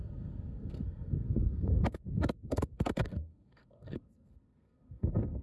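Wind rumbling on a phone microphone, then a quick cluster of sharp knocks and rubs as the phone is handled about two seconds in. The sound then drops almost to nothing for a second or so before the wind rumble returns near the end.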